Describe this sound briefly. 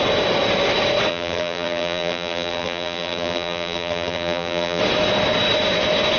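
The General Electric TF39 turbofan engines of a C-5A Galaxy running on the ground.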